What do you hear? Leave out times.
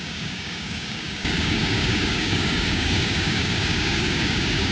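Tokopah Falls, a waterfall pouring over granite, giving a steady rush of water noise.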